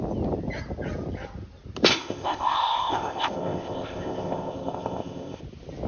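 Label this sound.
wiffle ball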